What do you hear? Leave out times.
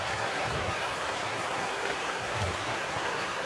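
Small, shallow mountain river, about three metres wide and thirty centimetres deep, flowing over its stony bed just below the lake outlet: a steady, even rush of water.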